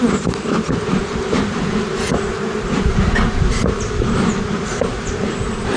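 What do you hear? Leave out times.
Honeybees buzzing around an open hive, a steady hum, with scattered sharp clicks and knocks.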